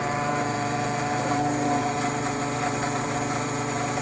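Taig CNC mill running as it end-mills an aluminum part: a steady mechanical hum made of several held tones.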